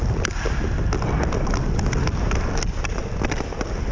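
Hockey play heard from a helmet-mounted GoPro: a steady low rumble of motion and air on the microphone, with frequent sharp clacks of sticks and puck.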